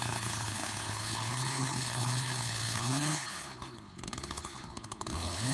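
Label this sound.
chainsaw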